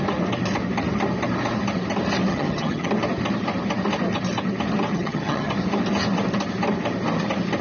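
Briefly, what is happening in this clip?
Homemade backyard T-bar tow rope machine: after a few clicks.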